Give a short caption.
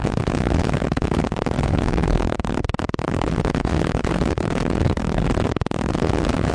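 Single-engine propeller airplane's engine and propeller running steadily in flight, heard as a loud, even drone from inside the cabin.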